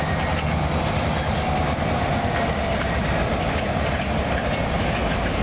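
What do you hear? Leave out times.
Freight train rolling slowly past: the wheels of boxcars and hopper cars clicking over the rail joints, with the steady hum of the diesel locomotive running underneath.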